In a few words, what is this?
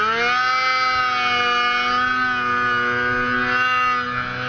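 snowmobile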